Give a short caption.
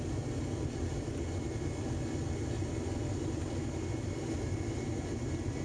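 Boeing 767-300's jet engines running, heard from inside the passenger cabin as the airliner moves on the ground.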